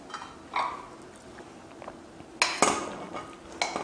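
A metal serving spoon scraping and clinking against a pressure cooker pot and a plate as cooked rice is scooped out and served, a few short knocks and scrapes with the loudest about two and a half seconds in.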